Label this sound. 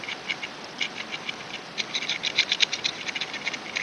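probe scraping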